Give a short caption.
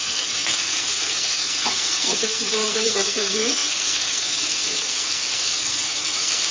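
Oil sizzling in a metal kadai as spice paste and potatoes fry, with a metal spatula scraping and clicking against the pan.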